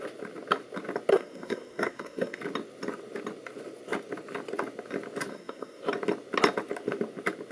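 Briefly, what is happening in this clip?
Irregular small clicks and scrapes of a screwdriver backing out a screw from a bolted-on part of the sight's housing, with a few sharper knocks as the part is handled.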